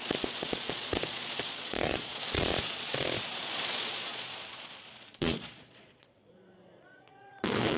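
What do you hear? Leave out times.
A Neapolitan-style firecracker battery firing on the ground.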